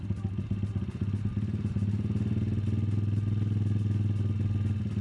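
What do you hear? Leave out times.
A new MRF pitbike's single-cylinder four-stroke engine idling steadily on its stand with the choke off, still warming up before being run in.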